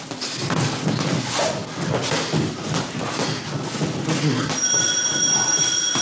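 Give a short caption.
Boxing gloves thudding on headguards and bodies during sparring, with many short knocks and scuffs.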